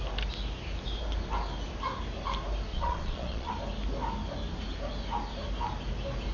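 Chicken clucking in a steady run of short notes, about two a second, starting about a second in, over a low steady hum.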